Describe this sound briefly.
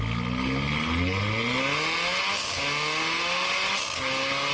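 Mercedes-Benz CLA45 AMG's turbocharged 2.0-litre four-cylinder, breathing through a Fi catless X-pipe valvetronic exhaust with the valves open, accelerating hard. The pitch climbs steadily.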